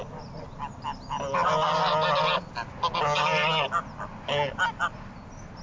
Quartier des Bruyères, Ottignies-Louvain-la-Neuve, Belgique - Unhappy geese
Near the lake, geese are unhappy of my presence. Fshhhh !